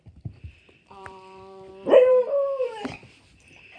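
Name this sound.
dog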